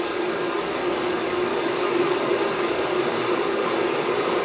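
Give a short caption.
Steady mechanical whirring noise, even throughout with no breaks.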